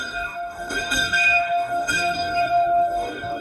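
Church bell rung by pulling its rope, struck several times at uneven intervals. One clear ringing tone carries on from stroke to stroke.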